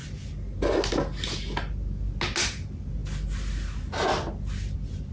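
Plastic Thai chess (makruk) pieces being picked up and set down on the board. There is a small cluster of clicks about a second in, one sharp click near the middle, which is the loudest, and another knock about four seconds in.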